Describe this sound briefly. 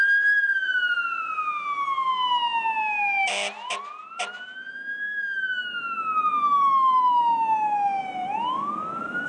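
Idling fire apparatus with a steady high-pitched tone.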